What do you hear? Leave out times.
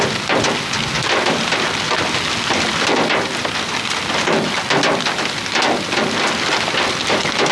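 Gusty storm wind buffeting the camcorder's microphone.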